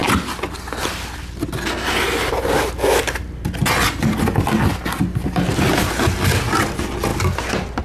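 Cardboard packaging being handled and opened by hand: cardboard scraping and rubbing in irregular strokes, with bubble wrap rustling near the end.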